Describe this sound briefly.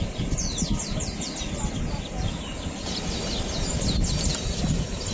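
Wind rumbling on the microphone.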